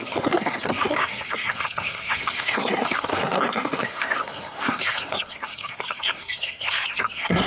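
A flock of young meat chickens cheeping and clucking in quick, overlapping calls. Near the end a riding mower's engine suddenly comes in, running steadily and loudly.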